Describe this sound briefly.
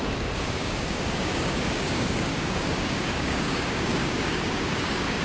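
Mountain stream rushing over rocks and small cascades.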